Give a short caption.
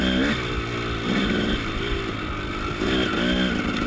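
KTM 300 EXC two-stroke single-cylinder enduro engine being ridden off-road, revving up in short repeated bursts as the throttle is opened and closed, its pitch rising with each burst and dropping back between.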